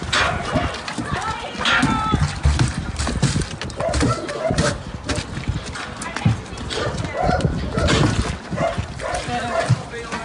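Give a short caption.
Metal pen gates clanking and knocking as cattle are handled.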